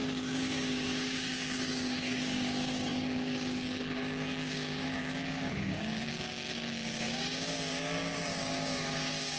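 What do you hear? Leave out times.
Lifted mud-bog trucks' engines held at high revs while pushing through a mud pit, over the rush of spraying mud and water. The engine pitch stays nearly steady.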